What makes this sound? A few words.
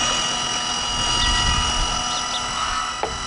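coop door motor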